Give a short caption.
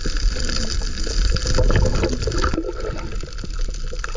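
Underwater water noise.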